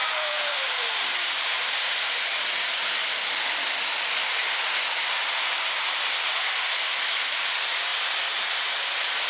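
Model train running along its shelf track: a steady, even hiss of rolling wheels on the rails.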